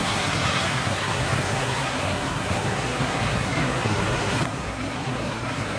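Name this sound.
fire truck engine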